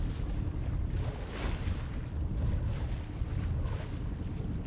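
Wind buffeting the microphone with a heavy low rumble, over choppy water washing and splashing against a sailboat's hull, the splashing swelling now and then.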